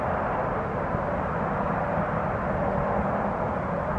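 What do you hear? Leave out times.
Strong winter wind blowing over the microphone, a steady rushing roar with gusty low rumble.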